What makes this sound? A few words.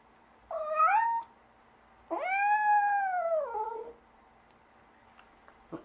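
cat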